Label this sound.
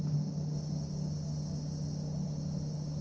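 hum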